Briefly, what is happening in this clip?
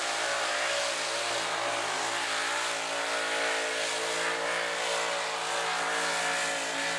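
Multi-engine modified pulling tractor's supercharged engines running at full throttle while dragging the weight transfer sled.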